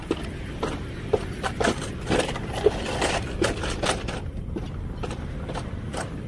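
Fisser Flitzer alpine coaster sled running along its steel rail: a low steady rumble with irregular clicks and knocks about once or twice a second.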